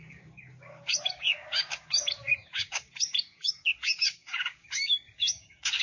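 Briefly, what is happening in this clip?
Long-tailed shrike singing: fast runs of sharp, high chattering notes in several bursts with short pauses between them, mixed here and there with lower, harsher notes.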